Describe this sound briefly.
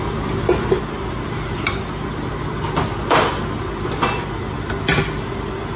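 Food being served onto a ceramic plate: a series of scattered sharp clinks and clicks of a utensil against the plate as pieces of air-fried pork and onion are set down, over a steady low hum.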